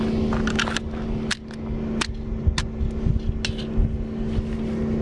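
Scattered sharp clicks and clacks from handling a Springfield Armory XD(M) .45 ACP pistol, over a steady low hum. No shot is fired.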